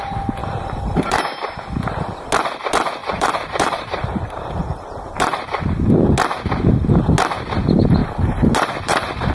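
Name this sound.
handgun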